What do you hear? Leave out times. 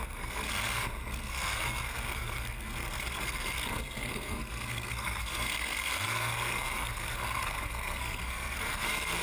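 Demolition derby car's engine running loud and steady, heard close up from a camera mounted on the car, with a few brief revs.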